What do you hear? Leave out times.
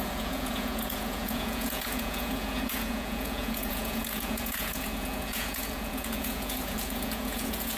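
Truck-mounted crane's engine running steadily.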